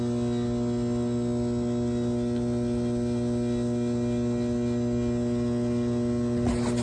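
Steady electrical mains hum, a low drone with several evenly spaced tones, with a short burst of noise near the end.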